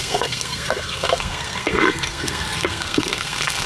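Sliced garlic sizzling in hot cooking oil in a wok, a steady frying hiss. The spatula scrapes and taps against the pan many times as the garlic is stirred.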